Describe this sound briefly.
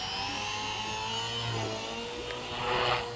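Align T-Rex 450 electric RC helicopter's brushless motor and rotor whining, the pitch shifting up and down as it manoeuvres and climbs.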